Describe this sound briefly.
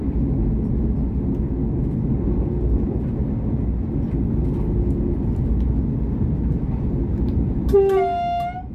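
V/Line VLocity diesel railcar running along the line, heard from the driver's cab: a steady engine drone and hum with rail noise.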